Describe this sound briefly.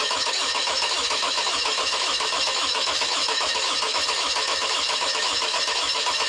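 Starter motor cranking a new Viking 130 fuel-injected aircraft engine over on its first start, a steady fast rhythm that does not catch: there is no fuel in the engine yet, and the injectors have not built up fuel pressure.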